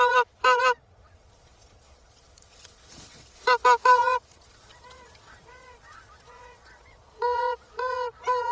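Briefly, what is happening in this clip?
Geese honking.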